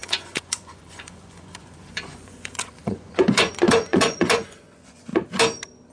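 A hammer tapping the old trailing arm bolt out of a DeLorean's rear trailing arm and bushing, metal striking metal with a short clanging ring. A few scattered taps come first, then a quick run of about half a dozen harder strikes past the middle, then two more.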